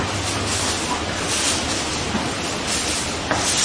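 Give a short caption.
Long-handled paint roller rolling wet topcoat over an epoxy flake garage floor.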